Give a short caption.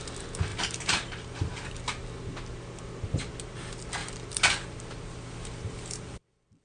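Small clear plastic bag holding a new IC being handled and opened with tweezers.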